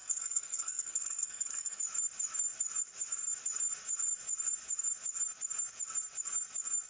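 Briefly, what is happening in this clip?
Forster case trimmer's cutter squealing against a brass cartridge case as the handle is cranked, trimming the case to length. The squeal is high-pitched and steady, with a quick flutter in loudness.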